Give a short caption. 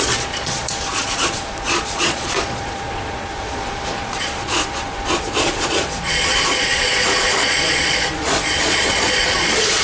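Graphite pencil sketching on drawing paper. First come separate short scratchy strokes.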